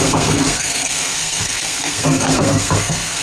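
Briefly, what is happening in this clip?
Spelt gnocchetti sizzling as they cook in a skillet, with a few scrapes and knocks as they are stirred with a wooden spoon and tossed in the pan.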